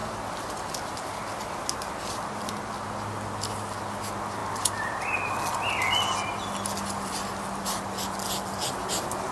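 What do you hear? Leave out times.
European hedgehog eating.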